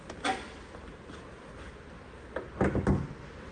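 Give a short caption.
Hyundai Avante AD's bonnet being unlatched and lifted open: a couple of light clicks.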